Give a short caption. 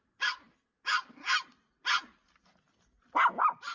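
Toy poodle barking sharply about a dozen times in short, separate barks.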